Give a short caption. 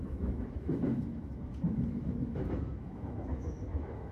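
Yamanote Line electric commuter train running between stations, heard from just behind the driver's cab: continuous rumble and clatter of the wheels on the rails, with squealing from the wheels on the curves.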